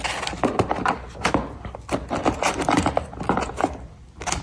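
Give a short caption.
Baseball cards in rigid plastic top loaders clicking and rustling against one another as fingers flip through a packed row of them in a cardboard box: a quick, irregular run of light clicks.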